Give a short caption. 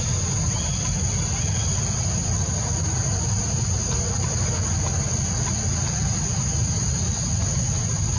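A steady, high-pitched chorus of insects, unbroken throughout, over a low steady rumble.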